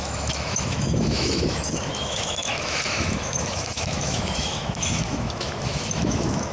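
Irregular soft footfalls and scuffs on dry, bare dirt, with scattered small clicks.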